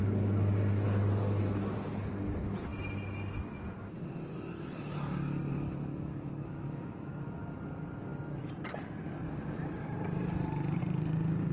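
Street traffic: a vehicle engine hums steadily, fading about three and a half seconds in before another engine hum comes up, over a general street noise, with a sharp click about eight and a half seconds in.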